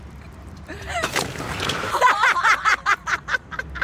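A person's loud voice starting about a second in and breaking into a run of quick, pitched bursts, about four or five a second, that fade away near the end.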